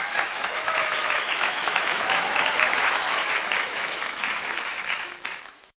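Applause from a crowd, a dense clatter of many hands clapping with a few voices mixed in. It cuts off abruptly about five and a half seconds in.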